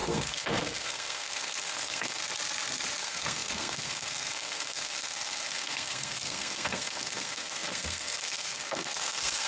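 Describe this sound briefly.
Cubed eggplant and garlic sizzling in olive oil in a frying pan, stirred with two spatulas that knock against the pan now and then.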